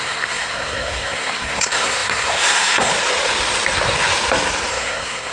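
Seafood sizzling in a hot pan as it is stir-fried with a wooden spatula: a steady frying hiss, with about five sharp knocks of the spatula against the pan in the middle of the stretch.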